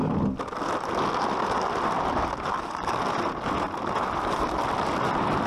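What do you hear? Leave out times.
Plastic tarp crinkling and rustling as it is unfolded and stuffed into a plastic pulk sled.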